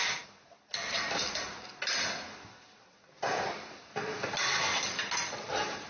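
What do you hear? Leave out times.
Metal parts of an old fan heater being taken apart and handled on a wooden workbench: a string of short clinks, knocks and scrapes, with brief pauses between them.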